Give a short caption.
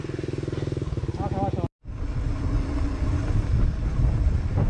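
Rumbling wind buffeting the camera microphone, together with the clatter of a mountain bike rolling fast down a bumpy dirt singletrack.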